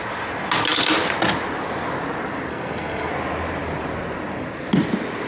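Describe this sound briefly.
Handling noise from cleaning a laptop GPU die.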